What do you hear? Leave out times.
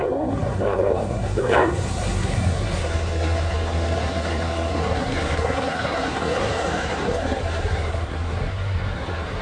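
Amtrak GE P32AC-DM diesel locomotive sounding its horn in short blasts as it approaches.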